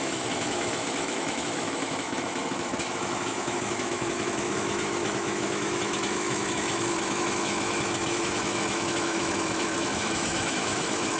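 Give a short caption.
2001 Kawasaki KX250 two-stroke single-cylinder engine cold-starting.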